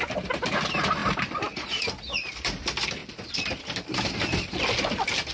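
Backyard chickens calling, short high falling peeps among low clucks, with frequent rustling and knocks of movement close by.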